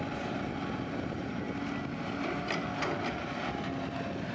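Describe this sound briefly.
Caterpillar 320D tracked excavator's C6.4 diesel engine running under load while it digs, with a droning tone that steps up and down in pitch as the hydraulics work. Occasional short clanks come from the bucket and boom.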